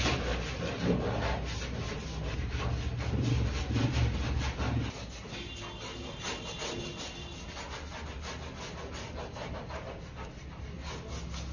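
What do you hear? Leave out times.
Repeated scraping and rubbing.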